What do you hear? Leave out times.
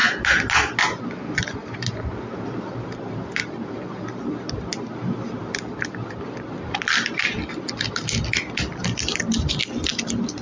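Kinder Joy plastic egg capsules and their wrapping being handled and opened by hand, giving bursts of crackling clicks and rustling.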